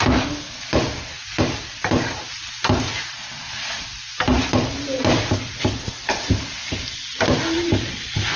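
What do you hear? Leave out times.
Wooden spatula scraping and knocking against a nonstick frying pan as clam meat is stirred.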